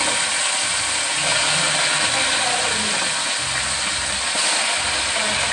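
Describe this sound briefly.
Turmeric-coated pieces of snakehead (shol) fish sizzling in hot oil in a pan.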